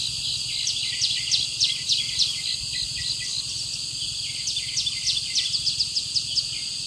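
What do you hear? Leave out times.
Insects trilling in a steady high-pitched chorus.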